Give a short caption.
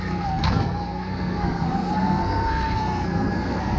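Go-kart engine heard from the driver's seat, its pitch rising and falling as the throttle opens and closes through the corners, with high gliding tyre squeals in the turns.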